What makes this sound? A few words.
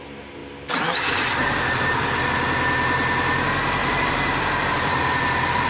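car engine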